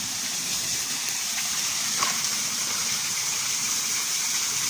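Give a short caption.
Small waterfall: a thin stream of water falling off a rock ledge and splashing steadily into a shallow pool.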